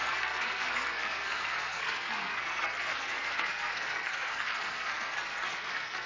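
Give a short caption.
Audience applauding.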